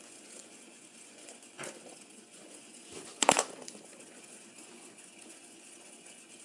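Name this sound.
knock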